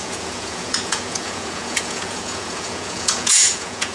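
Hi-Point C9 pistol being worked by hand during a function check: sharp metallic clicks of the action and trigger, a pair about a second in, with a short louder rasp of the slide being cycled a little past the three-second mark.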